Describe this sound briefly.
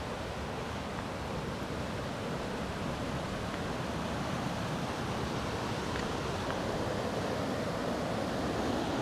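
River water rushing over rock rapids and a small cascade, a steady even rush.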